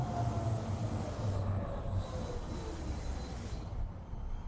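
Tram running on its rails, heard from inside the car: a low rumble of wheels and running gear, with a motor whine falling in pitch over the first two or three seconds as the tram slows for a stop. Faint high wheel squeal rides above it.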